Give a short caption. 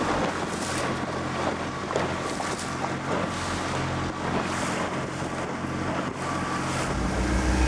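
Motorboat engine running steadily under wind and water noise.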